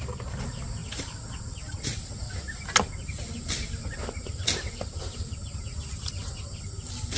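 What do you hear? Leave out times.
Farmyard poultry calling, with many short clicks and taps scattered throughout.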